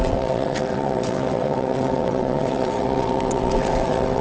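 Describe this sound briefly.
Steady engine drone holding one even pitch throughout, with a few faint clicks over it.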